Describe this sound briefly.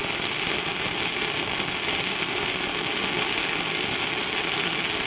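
Steady crackling of a stick-welding arc: an eighth-inch E6010 electrode burning at 85 amps DCEP, powered by an Everlast PowerArc 200ST inverter welder, laying a fillet weld. The arc runs forceful and digs in hard.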